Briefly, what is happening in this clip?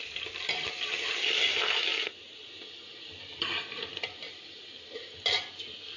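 Sliced onions and green chillies sizzling loudly as they drop into hot oil in a metal pot, with a steel ladle scraping and knocking against the pot as they are stirred.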